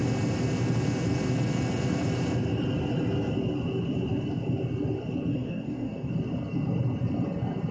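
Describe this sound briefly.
A few light clicks.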